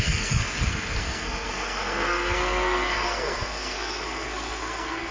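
Steady hiss of light rain and wind, with a vehicle passing on the wet road, swelling and fading around the middle.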